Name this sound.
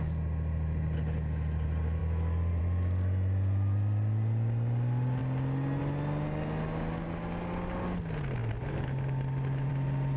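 motorcycle engine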